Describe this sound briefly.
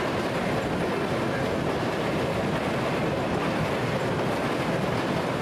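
Freight train cars rolling past at speed: a steady, loud rumble and clatter of steel wheels on the rails.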